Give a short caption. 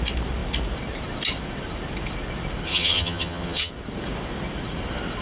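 Bench band saw cutting wooden knife-handle blocks.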